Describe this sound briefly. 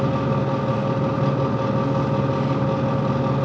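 Steady mechanical hum with a few constant tones, holding level throughout; no distinct knife strokes stand out.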